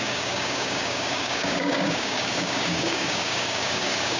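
Vegetables and rice sizzling in a hot frying pan, a steady hiss, as they are stir-fried with a wooden spatula; a short louder noise about two seconds in.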